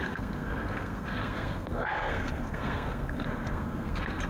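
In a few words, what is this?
water splash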